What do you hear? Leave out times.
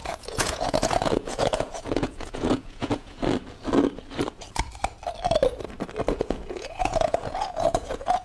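Close-miked biting and chewing of hard frozen ice: a continuous run of dense, crisp crunches mixed with short squeaks as the dry ice is crushed between the teeth.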